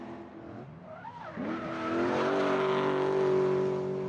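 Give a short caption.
Engine-swapped BMW E30 drift cars at full throttle, the engines revving up and down through long slides while the rear tyres skid and squeal.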